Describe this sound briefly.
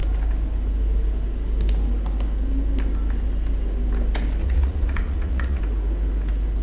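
Computer keyboard keystrokes and mouse clicks, scattered and irregular, over a steady low hum.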